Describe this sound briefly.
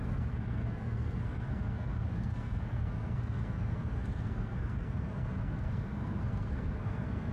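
A car driving at highway speed, heard inside the cabin: a steady low hum of engine and road noise.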